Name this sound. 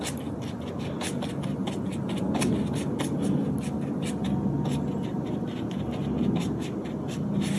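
paintbrush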